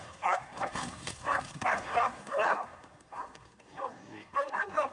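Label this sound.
cattle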